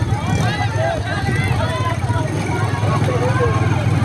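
Fairground hubbub: many children's voices calling and shouting over one another, over a steady low engine hum.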